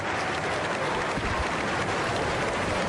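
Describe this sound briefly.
Large audience applauding steadily, a dense continuous clapping with a few voices in it.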